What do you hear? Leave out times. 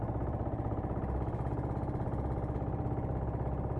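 Outrigger fishing boat's engine running steadily under way, a loud low drone.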